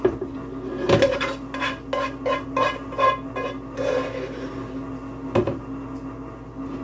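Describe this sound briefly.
Serving spoon scraping and knocking meat sauce out of a metal pan.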